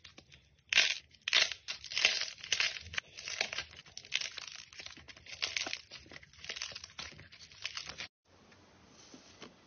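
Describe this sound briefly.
Hands pressing, squeezing and pulling slime, giving dense crackling, crinkling and squishing sounds.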